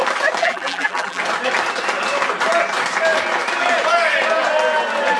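Audience applauding steadily, with cheers and shouted voices rising over the clapping.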